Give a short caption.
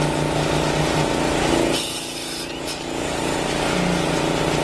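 Concrete mixer truck running steadily during a pour.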